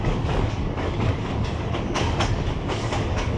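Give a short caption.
A train running over old, poorly maintained track, heard from inside the carriage: a steady low rumble with wheels clacking irregularly over the rail joints.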